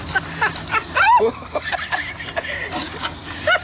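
People laughing and exclaiming in short bursts, over a steady low hum.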